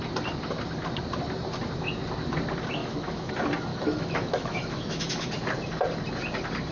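Light clicks and rattles of a wire-mesh cage as a tokay gecko climbs it, with one sharp knock about six seconds in as it reaches the wooden hide box. Faint high chirps sound in the background.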